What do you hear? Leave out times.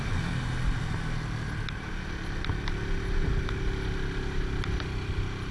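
AJS Tempest Scrambler 125 single-cylinder four-stroke engine running steadily under way, mixed with road and wind noise, with a few short sharp clicks.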